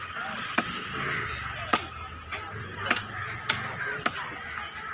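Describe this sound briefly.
Heavy cleaver chopping through trevally fish into steaks on a wooden chopping block.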